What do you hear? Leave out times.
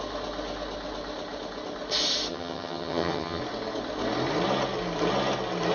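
Simulated truck engine sound from an ESP32 RC engine sound unit through a small speaker, revving up and down with the transmitter's throttle, its volume following the throttle.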